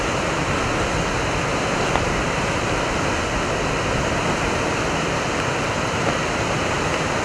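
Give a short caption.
Typhoon-swollen, muddy river in flood churning over and below a weir: a loud, steady rush of turbulent water.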